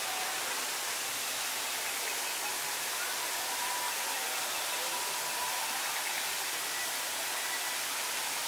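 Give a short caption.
Steady rush of falling water from a waterfall, with faint high chirps scattered over it.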